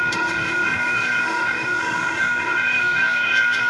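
Railroad grade-crossing warning bell ringing steadily while the crossing is activated with the gates down, signalling an approaching train.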